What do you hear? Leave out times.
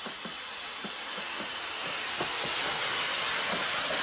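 Dry fallen leaves rustling as a mountain bike and rider plough down through a deep layer of them.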